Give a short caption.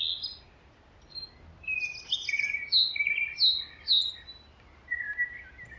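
Songbirds singing.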